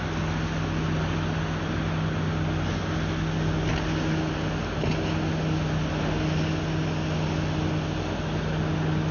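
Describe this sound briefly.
Motorboat engine running with a steady low drone, a hum held on a few constant pitches.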